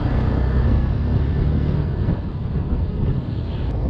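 TVS Apache RR310's single-cylinder engine running steadily while the motorcycle is ridden, mixed with wind rushing over the microphone, with a brief click near the end.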